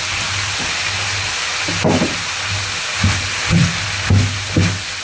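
Frying pan sizzling as rice goes in on top of chicken and vegetables. From about two seconds in, a wooden spatula stirs the rice and knocks against the pan about six times.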